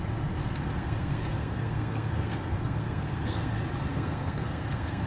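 Steady low rumble of a car heard from inside its cabin: engine and road noise.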